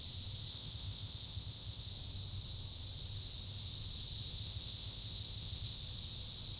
Soundscapes > Nature
Mid-afternoon Cicadas, Bernheim Forest, Shepherdsville, Kentucky.